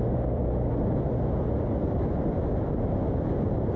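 Jeep Wrangler JK driving over soft desert sand, heard from a camera mounted on the outside of the vehicle: a steady low rumble of the engine and tyres.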